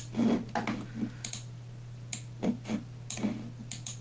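Computer mouse clicking: several short, sharp clicks at irregular intervals, over a faint steady low hum.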